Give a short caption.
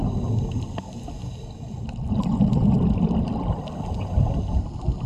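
Scuba diver breathing through a regulator, heard underwater: a hissing inhale.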